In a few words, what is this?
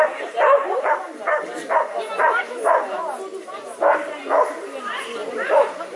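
dog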